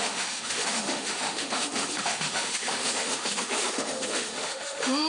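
Water splashing and slapping as pugs paddle and scramble at the edge of a pool, a busy run of short splashes and knocks. Near the end comes a drawn-out call that rises and then falls in pitch.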